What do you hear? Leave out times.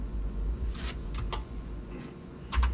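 Computer keyboard keys tapped faintly in short irregular clusters, shortcut presses while working in Blender, over a low steady hum.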